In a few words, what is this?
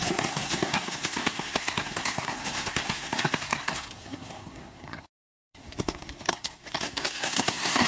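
horse hooves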